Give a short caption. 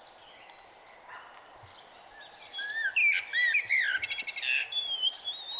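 Birds chirping and singing in short repeated phrases over a steady background hiss.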